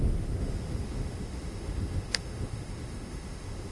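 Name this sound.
thunder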